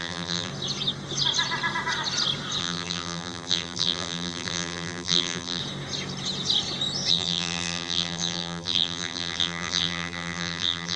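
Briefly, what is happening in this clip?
Many birds calling at once: a dense, unbroken chatter of short calls and quick pitch glides, over a steady low hum.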